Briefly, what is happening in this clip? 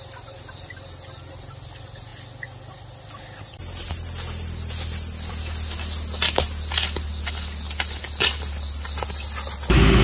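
Insects chirring steadily at a high pitch.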